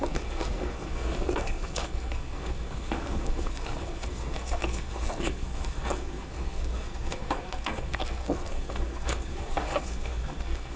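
Close-up chewing and biting on a whole braised pig's trotter (jokbal): irregular mouth clicks and smacks, with a steady low hum underneath.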